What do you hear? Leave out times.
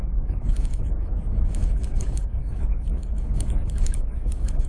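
Car driving over a sandy dirt track, heard from inside the cabin: a steady heavy low rumble of engine and tyres, with frequent irregular rattles and knocks as the car jolts over the rough surface.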